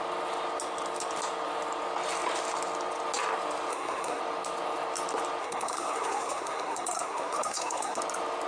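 Scattered light clicks and taps of a screwdriver and small screws against a drone frame as its arm screws are driven in, over a faint steady hum.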